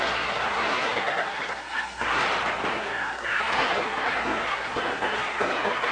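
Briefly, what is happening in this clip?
Battle sound on an old film soundtrack: dense, unbroken gunfire mixed with explosions, with no let-up.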